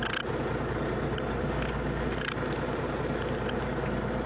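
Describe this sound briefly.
Small fishing boat's engine and net hauler running steadily while a trammel net is hauled aboard, with scattered sharp clicks and knocks from the net and its catch coming over the hauler.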